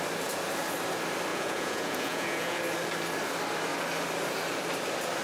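R68 subway train standing at the platform with its doors open, its air-conditioning and onboard equipment giving a steady hum and hiss.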